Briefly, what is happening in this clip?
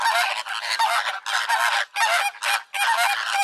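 A flock of flamingos honking: many short calls overlapping in quick succession.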